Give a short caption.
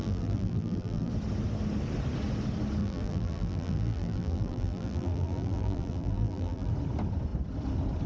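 Wind rushing hard over a wing-mounted microphone, with the Pipistrel Virus SW's 80 hp Rotax 912 engine and propeller humming underneath as the light aircraft flies low over the runway to land.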